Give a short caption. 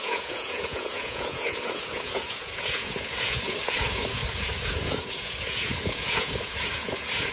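Ginger-garlic paste and red chilli masala sizzling and crackling in hot oil in a large metal pot, with a steel ladle stirring and scraping through it. This is the masala frying down until the oil separates.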